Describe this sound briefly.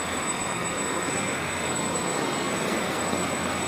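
Electric motor and propeller of a Volantex Phoenix 1600 glider running, a steady whine over wind rush on the onboard microphone.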